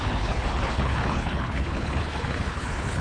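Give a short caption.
City street traffic: car engines running.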